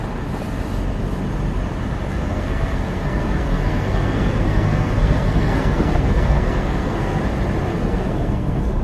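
Cabin noise of a pickup truck driving on an unpaved dirt road: a steady rumble of engine and tyres that swells slightly in the middle.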